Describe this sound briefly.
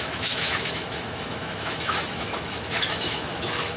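Someone rummaging through things out of view: scattered bouts of rustling and light clattering over a steady room hum.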